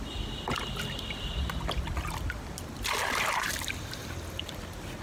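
Camera handling noise, with shirt fabric brushing against the microphone: a sharp click about half a second in and a brief rustle a little past halfway.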